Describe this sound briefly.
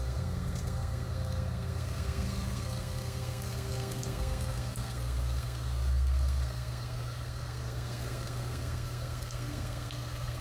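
Breaded rice paper rolls shallow-frying in canola oil in a nonstick pan: a steady sizzle with many small scattered pops, over a low steady hum.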